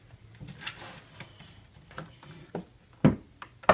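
Handling noise as a French press coffee maker is lifted down from a shelf: a few faint clicks, then two sharp knocks near the end, about half a second apart.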